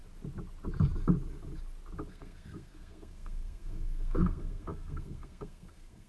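Low rumble of wind and water around a fishing kayak, with scattered knocks and clicks as the rod and reel are handled. The loudest knocks come about half a second in and again about halfway through.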